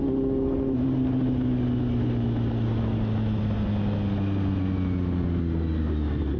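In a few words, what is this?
motorcycle exhaust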